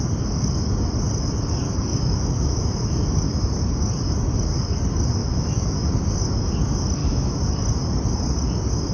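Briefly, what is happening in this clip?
Insects chirring steadily in an even, high-pitched chorus over a constant low rumbling background noise.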